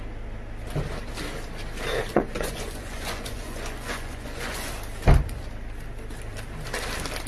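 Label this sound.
ambient noise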